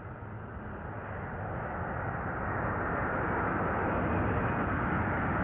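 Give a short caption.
Airbus A320 jet airliner landing.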